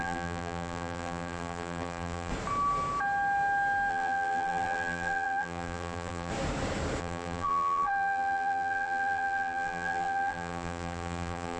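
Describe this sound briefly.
Ship's alarm column horns sounding a lifeboat drill alarm: a brief higher beep.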